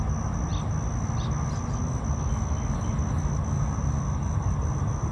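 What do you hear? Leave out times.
Insects calling in one steady high-pitched drone over a constant low rumble, with a few faint short chirps.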